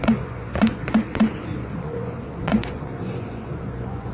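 Typing: five short, sharp taps, four close together in the first second and a half and one more a little before three seconds, over a faint steady hum.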